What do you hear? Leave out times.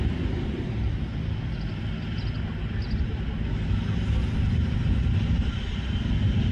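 Boeing 737-700 airliner on final approach, heard from a distance as a steady low rumble.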